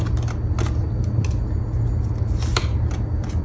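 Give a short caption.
Tarot cards being shuffled in the hand and drawn from the deck.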